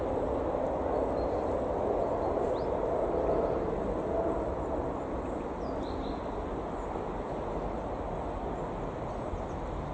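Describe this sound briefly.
Outdoor background ambience.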